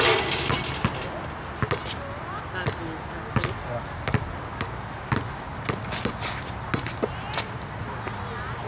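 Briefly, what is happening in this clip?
Basketball dribbled on an outdoor hard court: sharp bounces coming in quick, uneven runs.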